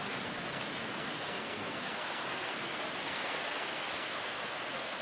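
Shallow surf washing in and out over sand, a steady loud rushing hiss of breaking foam.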